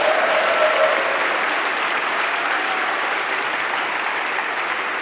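Audience applauding in a large hall, the clapping slowly tapering off.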